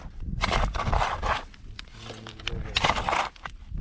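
A shovel scraping through dry, stony soil and tipping it around the foot of a wooden post. There are two rough scrapes, about a second in and about three seconds in, with a brief voice between them.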